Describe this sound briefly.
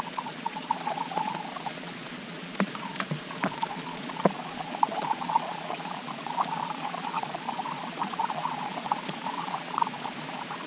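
Water squeezed from a soft bottle through an Aquamira filter, trickling into a container in two runs with a short pause between them, broken by a few small clicks.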